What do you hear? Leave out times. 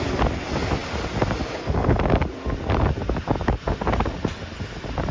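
Wind buffeting the microphone over the steady rumble of a moving railway carriage, with frequent irregular knocks and rattles from the running gear and bodywork.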